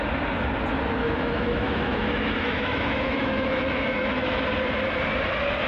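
The four turbofan jet engines of an Airbus A380 taxiing, a steady rumble and hiss with a whine that rises slightly in pitch in the second half.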